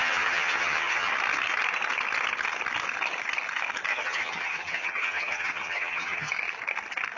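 Audience applauding: dense clapping that thins out somewhat toward the end.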